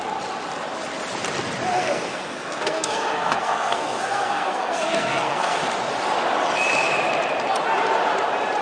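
Ice hockey arena ambience during live play: steady crowd noise with scattered clacks of sticks and puck, and skates on the ice. The crowd gets a little louder about three seconds in.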